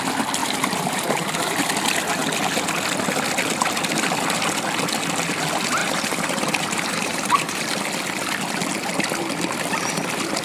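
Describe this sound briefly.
Spring water trickling steadily out of the base of a travertine rock into a small stream.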